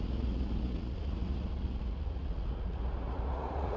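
Suzuki Boulevard M109R's V-twin engine running while riding, with wind rushing over the microphone. The engine's even note is clearest for about the first second.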